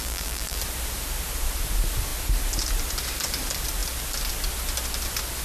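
Typing on a computer keyboard: faint, irregular keystroke clicks over a steady low hum.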